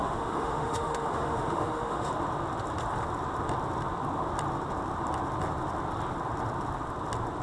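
Steady road and engine noise inside a car's cabin at highway speed, picked up by a dashcam mounted on the rear-view mirror, with scattered faint ticks.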